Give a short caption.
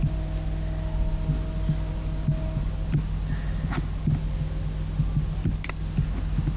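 Steady low electrical hum from the recording setup, with a few sharp mouse clicks scattered through.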